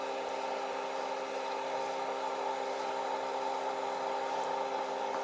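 Steady machine-like whirring hum with several held tones and no change in level.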